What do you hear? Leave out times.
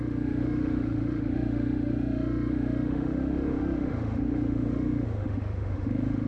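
Yamaha TT-R230 dirt bike's single-cylinder four-stroke engine running under throttle while being ridden.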